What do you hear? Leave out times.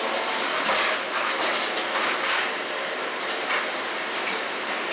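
Sawmill head rig working a log, heard from inside the sawyer's cab: a steady, loud mechanical din of the carriage and headsaw.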